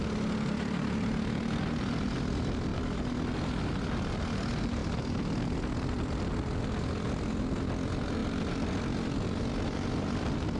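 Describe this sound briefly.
Onboard sound of a single-cylinder four-stroke racing kart engine running hard under race load, its note rising and easing as the kart brakes into corners and accelerates out.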